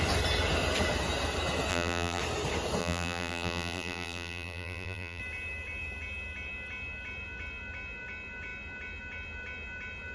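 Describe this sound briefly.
Amtrak Texas Eagle passenger train rolling past a grade crossing.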